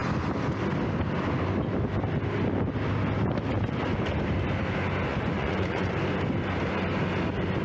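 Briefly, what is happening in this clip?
Honda automatic scooter's engine running at a steady cruise, with wind rushing over the microphone and road noise.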